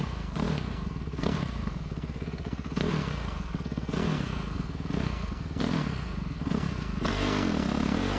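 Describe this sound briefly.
Dirt bike engine revving up and down as the throttle is worked on a rough, rutted trail climb, with knocks and rattles from the bike over the ground.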